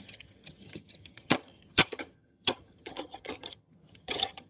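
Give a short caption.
Hard plastic toys being handled.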